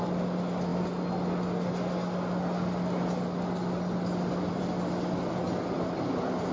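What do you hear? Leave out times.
Steady din of a busy exhibition hall at a model train show, with a constant low hum.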